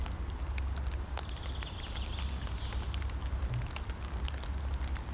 Weimar, Deutschland - OstPunkt
Seam (Studio fuer elektroakustische Musik) - klangorte - OstPunkt
Weimar, Germany, 23 April, 13:42